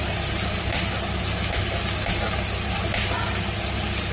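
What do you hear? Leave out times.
Onion, sweet corn and beans frying in oil in a wok over a gas burner.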